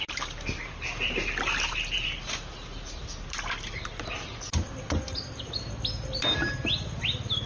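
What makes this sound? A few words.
washing water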